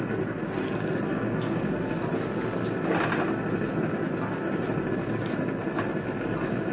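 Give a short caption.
Beef and chili simmering in sauce in a steel wok on a gas stove, a steady hiss, with a spatula stirring and knocking against the wok a few times.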